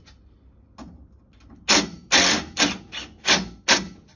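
Cordless drill/driver tightening bolts into a metal divan bed frame bracket in short bursts, about six loud pulses roughly two a second, starting about two seconds in.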